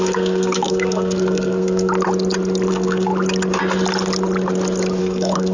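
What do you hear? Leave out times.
Outboard motor idling with a steady low hum, while water splashes and trickles around the stern and transom bracket.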